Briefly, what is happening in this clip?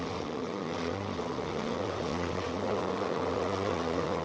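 Motorboat engines running at speed.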